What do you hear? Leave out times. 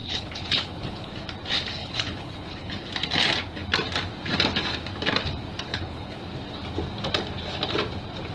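A flour bag rustling in bursts as flour is tipped into an empty stainless-steel stand-mixer bowl, with scattered light clicks and knocks from handling, over a faint steady hum.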